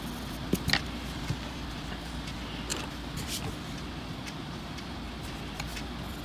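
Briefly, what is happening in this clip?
Coloured pencils working on a colouring-book page: faint scratching with a few sharp clicks.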